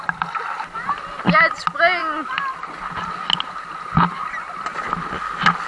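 Swimming-pool sounds picked up by a waterproof action camera: scattered knocks and splashes of water against the camera, with short shouted voices about one and a half seconds in and a faint steady high tone underneath.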